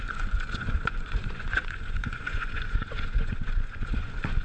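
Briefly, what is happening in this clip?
Mountain bike riding over a forest singletrack: steady rumble and rattle of tyres and bike over the ground, with wind buffeting the chest-mounted camera's microphone and a steady high hum.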